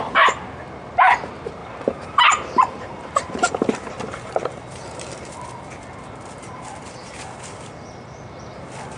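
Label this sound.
dog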